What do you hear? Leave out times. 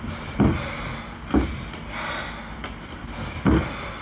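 24 kg competition kettlebell being cleaned and jerked in a steady one-arm long cycle set on a wooden platform.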